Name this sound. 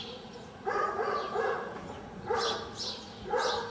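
dog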